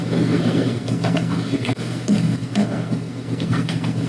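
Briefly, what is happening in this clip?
Irregular clicks and taps of a computer keyboard and mouse over a low steady hum.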